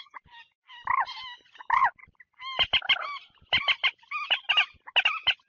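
Common moorhen calling: a run of loud, harsh croaking calls. The notes come singly in the first half, then as quicker, clipped notes in the second half.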